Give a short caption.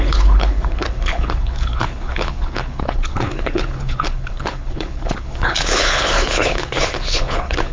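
Close-miked eating of ice cream bars: steady wet chewing and mouth clicks, with a few louder bites spread through.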